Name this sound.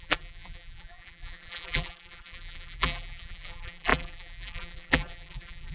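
chopping tool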